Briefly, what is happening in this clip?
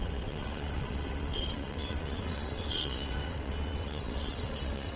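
Steady outdoor background rumble, an even low noise with faint high tones coming and going.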